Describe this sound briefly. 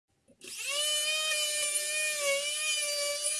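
Homemade belt sander grinding the edge of a hard steel cleaver blank, a steady rough hiss with a few brief breaks.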